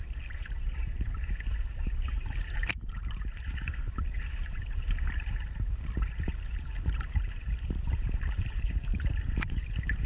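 Lake water lapping and splashing close against the microphone as a swimmer moves through it, with a heavy low rumble and small crackles, and two sharp clicks, about two and a half seconds in and near the end.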